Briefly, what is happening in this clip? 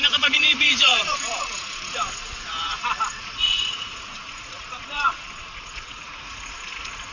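Steady road and traffic noise heard from a moving bicycle on a highway, with motor vehicles going by.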